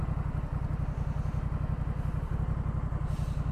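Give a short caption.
Honda Rebel 1100 DCT's parallel-twin engine pulling away under acceleration.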